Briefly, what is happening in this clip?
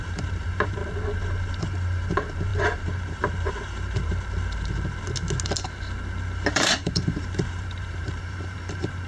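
Small handling clicks, taps and scrapes as a smartphone battery is fitted into, pressed down in and lifted back out of an opened phone's frame.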